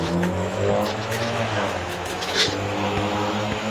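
A motor vehicle's engine running nearby, a steady hum whose pitch drifts slightly up and down, with a few light handling knocks on the phone.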